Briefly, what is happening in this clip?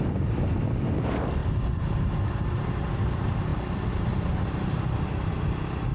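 Riding noise from a motorbike on the move: steady heavy wind buffeting the microphone over the engine and road noise.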